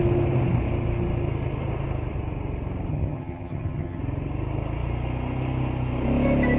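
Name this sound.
ATV engine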